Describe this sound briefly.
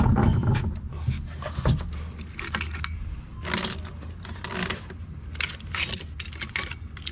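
Steel lug nuts clinking and rattling as they are handled and spun by hand onto the wheel studs while a car wheel is refitted, a run of short, irregular metallic clicks.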